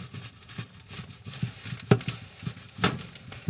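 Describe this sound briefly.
Phillips screwdriver straining against a tight screw inside an oven cavity: faint scraping and rubbing with a few sharp metal clicks and knocks.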